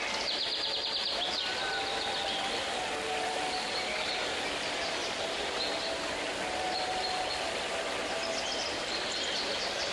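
Birdsong over a steady rushing background. About half a second in, a quick high trill of around ten notes lasts about a second and is the loudest sound. Short high chirps follow now and then.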